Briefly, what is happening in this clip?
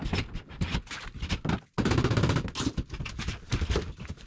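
Claw hammer striking a screwdriver wedged under the metal frame of a shower screen at the shower tray, in fast runs of sharp metal blows with short pauses, knocking the screen's bottom profile loose.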